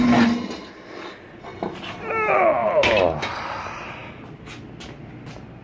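A man's voice: a held sound trailing off at the start, then a short, sliding, falling vocal sound a couple of seconds in, with no clear words. A few faint clicks follow in the second half.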